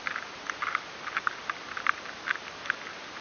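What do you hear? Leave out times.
Rice weevil larvae gnawing inside soft wheat grains, heard through a high-sensitivity pickup: irregular clusters of tiny scraping clicks over a steady hiss.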